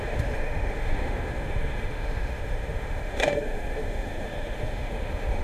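Muffled underwater sound picked up by a submerged action camera: a continuous low rumble of water with a faint steady hum, and one short sharp sound about three seconds in.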